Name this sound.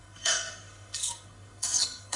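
spatula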